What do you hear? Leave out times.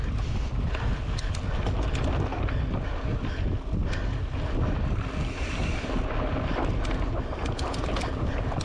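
Mountain bike being ridden fast over a rough dirt trail: wind buffeting the on-bike microphone over a steady rumble of tyres on the ground, with many short knocks and rattles from the bike over bumps.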